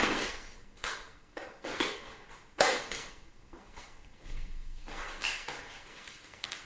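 Trading-card packs and cards being handled, making a series of short, irregular rustles and scuffs, with one sharper one about two and a half seconds in.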